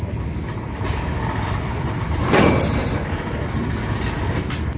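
Steady low background rumble of a large store, with one sharp knock about two and a half seconds in.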